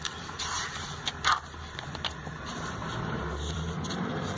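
Glossy paper pages of a printed catalogue being flipped and handled, with a few short paper flicks and rustles in the first two seconds, the sharpest about one and a half seconds in. Under it runs a steady low hum.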